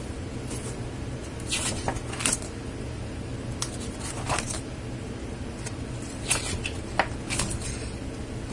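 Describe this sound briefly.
Pages of a large picture book being turned by hand one after another.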